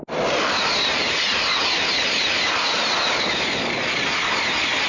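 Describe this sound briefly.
OUIGO TGV high-speed train passing close at speed.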